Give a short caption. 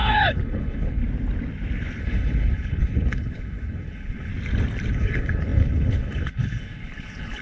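Choppy sea water sloshing and slapping around a camera held at the surface, with wind on the microphone, a steady low rumble.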